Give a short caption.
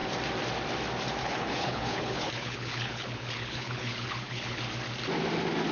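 A sailing catamaran's engine running steadily while the boat motors along, over a haze of wind and water noise.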